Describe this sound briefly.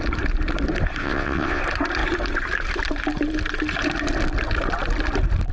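Muffled rushing and gurgling of water picked up by a camera held underwater, with many small clicks throughout.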